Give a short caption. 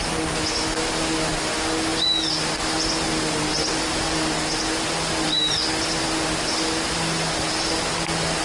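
Outdoor ambience of a steady high insect buzz.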